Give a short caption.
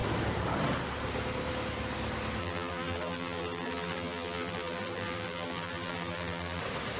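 Electric-motor-driven drum wood chipper running: a loud, steady mechanical din with a low hum.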